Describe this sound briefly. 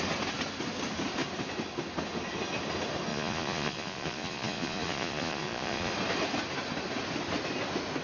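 Norfolk Southern freight train's air horn sounding three blasts, long, short, long, as it approaches.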